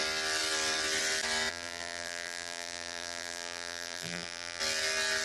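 Corded electric dog clippers with a 5/8-inch guard comb running steadily as they clip the hair on a dog's muzzle, chin and cheeks: a constant motor hum with a hiss over it.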